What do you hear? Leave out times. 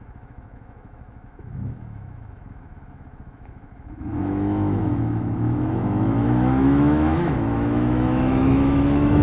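Motorcycle engine idling quietly at a standstill.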